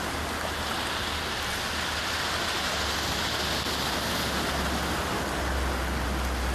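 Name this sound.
ocean waves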